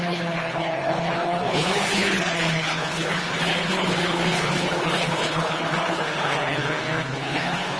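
Several racing motorcycles revving hard as they pass, their engine notes rising and falling and overlapping as the bikes accelerate and brake through a corner.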